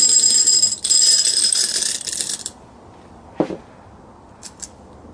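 Small glass gems poured into a hollow glass candlestick, clinking and rattling against the glass for about three seconds with a brief break partway. A single knock follows about a second later, then a couple of light clicks.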